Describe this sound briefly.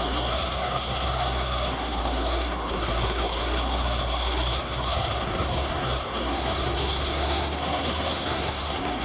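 Tractor diesel engine working hard under load, hauling a sand-laden trolley through soft ground.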